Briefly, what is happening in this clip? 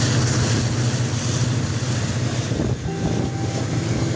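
Wind buffeting the microphone over the steady low hum of a boat's motor on open water.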